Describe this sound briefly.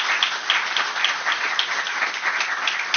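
Audience applauding. The clapping starts suddenly and keeps up steadily.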